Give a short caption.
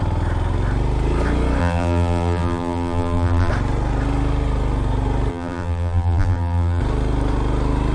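Motorcycle engine running at low revs, its pitch wavering a little, with scattered light knocks and rattles.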